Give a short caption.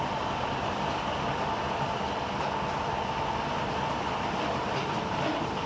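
LogRipper-300 scragg mill running, its circular saws cutting a log as it feeds through the machine: a steady mechanical din with a constant high tone and a few light clicks.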